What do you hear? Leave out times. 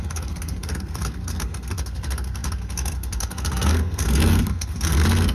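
Mud-drag truck's big race engine, exhaust through long headers, blipped in several sharp revs.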